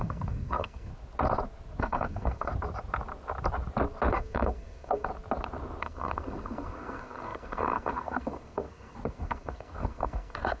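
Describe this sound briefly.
Irregular knocks and rattles over a low rumble as a motorcycle and its mounted camera jolt over a rough gravel track.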